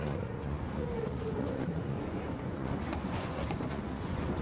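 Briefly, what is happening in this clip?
Continuous-welded-rail engineering train, rail-carrying wagons and a rail-handling vehicle, rolling slowly past with a steady rumble of wheels on track and occasional sharp clicks and knocks as the wheels cross rail joints and points.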